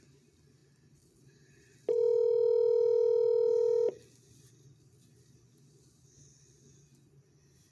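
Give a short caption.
Telephone ringback tone heard through a phone's speaker.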